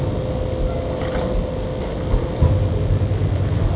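Room tone: steady hiss with a faint steady hum that stops shortly before the end, and a few faint clicks of typing on a keyboard.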